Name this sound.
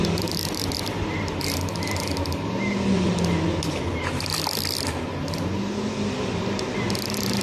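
insects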